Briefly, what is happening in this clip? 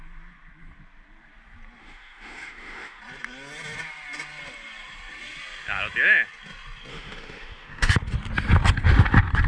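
Husqvarna 125 motocross bike's two-stroke engine revving up and down as it is ridden round a dirt track, with rises and drops in pitch through the throttle and gears.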